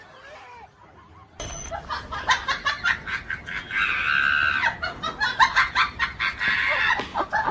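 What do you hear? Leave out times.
After a quiet start, a broody hen with chicks gives loud, repeated squawking alarm calls in bursts as she faces off a puppy.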